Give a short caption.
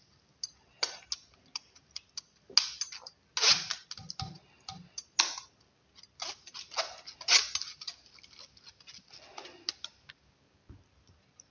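Perforated metal skimmer spoon scraping and tapping on a fine wire-mesh strainer, pressing boiled grape pulp through to squeeze out the juice. Irregular runs of scratchy scrapes and clicks.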